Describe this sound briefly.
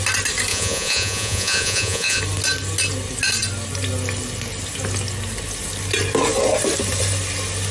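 Chopped onion sizzling in hot oil in an aluminium pot, with sharp clicks and scrapes as a knife pushes the onion off a glass plate.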